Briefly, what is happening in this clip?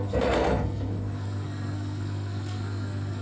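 Household clatter: scattered light knocks and bumps.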